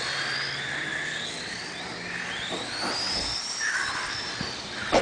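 Radio-controlled F1 race cars lapping the track, their motors whining high and gliding up and down in pitch as they speed up and slow down. One sharp knock comes a little after four and a half seconds in.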